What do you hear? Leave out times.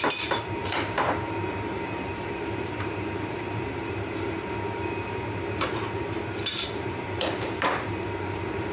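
A row of gas torches burning steadily against a cutlass blade clamped in a jig, heating the blade for hardening. Sharp metallic clicks and knocks cut in as the metal torch holders are handled.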